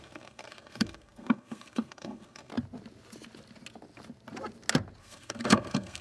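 Irregular clicks, knocks and scrapes of a Ford EEC-IV engine computer's metal case being worked out of its snug mounting under a truck's dashboard, with the loudest knock about five and a half seconds in.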